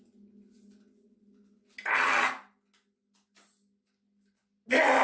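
A man's strained vocal effort while forcing a heavy Powertwister spring bar shut: a long, low held groan, then two loud, forceful grunts of about half a second each, one near the middle and one near the end.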